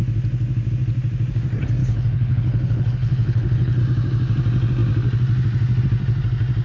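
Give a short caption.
Motorcycle engine idling steadily.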